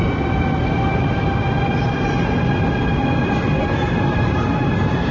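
High-speed electric train at a station platform: a steady rumble with a multi-tone electric whine that falls slowly in pitch.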